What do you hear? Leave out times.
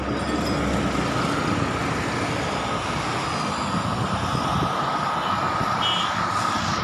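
Steady roar of busy city road traffic, motorcycles, scooters, auto-rickshaws and cars passing close by.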